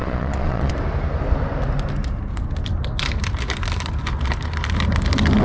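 Plastic bait bag of frozen sand fleas crinkling and crackling in short sharp clicks as cold hands struggle to tear it open, over a steady low rumble.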